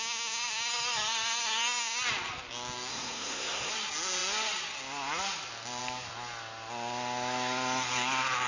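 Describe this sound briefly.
27cc two-stroke gas engine of a large-scale radio-controlled truck revving up and down as it drives through snow, its pitch rising and falling again and again with the throttle.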